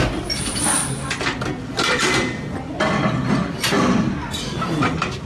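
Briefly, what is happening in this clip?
Irregular metallic clanks and clinks of gym weight equipment, about a dozen sharp knocks, some in quick pairs.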